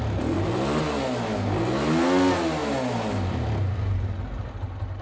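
Honda CG125 air-cooled single-cylinder pushrod four-stroke engine revved twice with the throttle, a short blip and then a higher, longer rev, before dropping back to idle. It runs smoothly with no push rod noise, the worn push rods having just been replaced.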